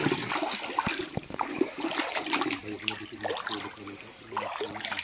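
Shallow water trickling and splashing, with many small sharp clicks and taps throughout.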